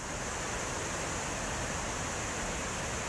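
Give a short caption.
Floodwater pouring over a wide stepped check dam.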